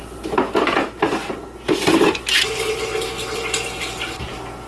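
Kitchen cupboard and items being handled: a run of clattering knocks as dishes or containers are taken out, followed by a steady sound with a faint hum.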